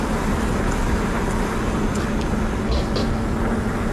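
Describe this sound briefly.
Road traffic and wind noise heard from a moving bicycle.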